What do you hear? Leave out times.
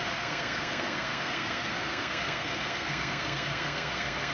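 LBL Brenta CD horizontal band sawmill working.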